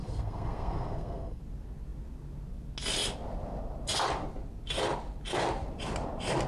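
Froth-Pak two-component spray foam gun triggered in six short hissing bursts into a bag-lined garbage can, a test spray to check the foam is coming out mixed before going onto the wall.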